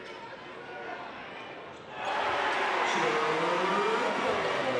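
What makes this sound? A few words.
basketball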